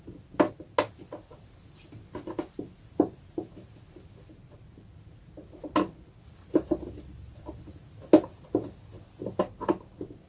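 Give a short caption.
Hands fitting a flap door into a VW Type 3 fresh air box: an irregular string of light clicks, taps and scrapes of plastic parts as it is worked into its guide holes.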